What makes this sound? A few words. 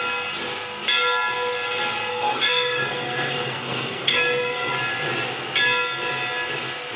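steam locomotive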